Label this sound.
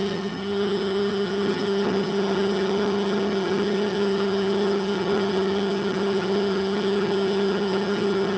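lathe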